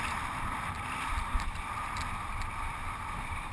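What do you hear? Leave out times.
Wind buffeting the microphone of a camera riding along on a mountain bike, over a low rumble and frequent knocks as the bike rolls over rough dirt singletrack.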